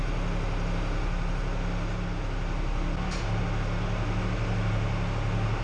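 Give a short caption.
Tractor engine running steadily under load, driving a Trioliet Gigant 700 feed mixer through the PTO as it unloads mixed feed, heard from inside the tractor cab.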